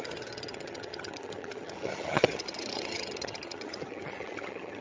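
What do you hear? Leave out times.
A dog swimming out to retrieve a fish, with water lapping and sloshing around it as it paddles. A few short sharp knocks and splashes break in.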